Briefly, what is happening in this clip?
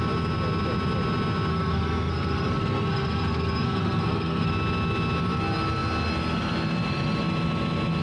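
Helicopter engine and rotor running steadily in flight, heard from inside the cabin: a loud, even rumble with several constant whining tones over it.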